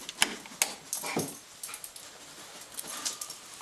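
A bed bug detection dog sniffing in short, irregular bursts as it searches, with a few sharp knocks among them.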